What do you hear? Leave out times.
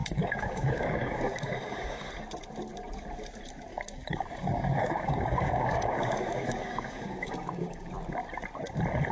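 Scuba diver's regulator underwater.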